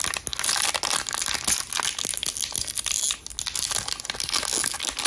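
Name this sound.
plastic packaging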